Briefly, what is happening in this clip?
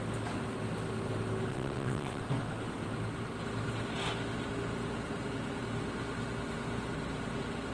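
Crawler crane's diesel engine running with a steady drone.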